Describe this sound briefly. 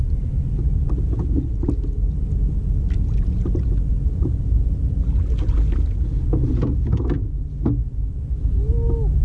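Steady low rumble picked up on a fishing kayak, with scattered light clicks and knocks of gear on the hull.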